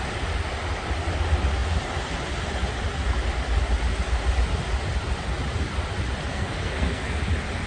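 Small sea waves washing up onto a sandy beach: a steady surf hiss with a continuous low rumble underneath.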